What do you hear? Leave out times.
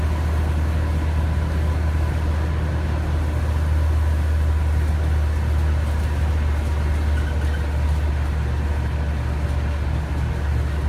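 Mercedes-Benz M 447 hG CNG engine of a Mercedes-Benz O 405 NH city bus, running under way and heard from inside the passenger cabin.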